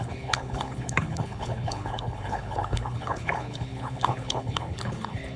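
A wooden spoon stirring a chocolate sauce of butter, water and chocolate powder in a pan, scraping and clicking irregularly against the pan.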